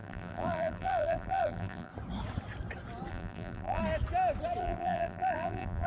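Men's short shouted calls, repeated in quick succession: a few about half a second in, then a faster run from about three and a half seconds in, the words unclear.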